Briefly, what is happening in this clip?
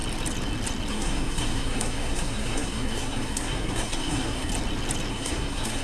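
K'nex plastic model four-cylinder engine running: its plastic gears, rods and connectors click and clatter in a rapid, even rhythm, over a steady high-pitched tone and a low hum.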